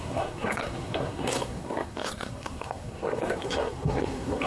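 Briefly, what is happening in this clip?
Close-miked eating of momos (steamed dumplings): irregular bites, wet chewing and mouth clicks, with a few louder bites.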